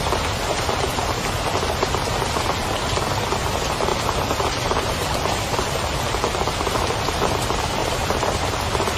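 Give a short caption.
Steady rainfall: an even, unbroken patter of many drops with no breaks or changes.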